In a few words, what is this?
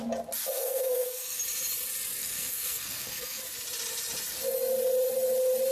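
angle grinder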